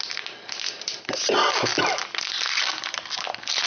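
Foil hockey-card pack wrapper crinkling and tearing as it is handled and ripped open, a dense run of sharp crackles.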